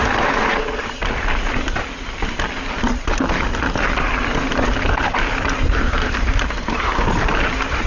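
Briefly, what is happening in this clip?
Mountain bike ridden over rocky, gravelly desert singletrack: knobby tyres crunching over loose dirt and rock, with frequent clicks and knocks from the chain and frame over the bumps.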